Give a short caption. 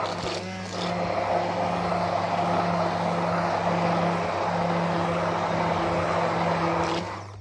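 Braun hand blender running in a wet mash of boiled lemons, vinegar and salt, in two runs.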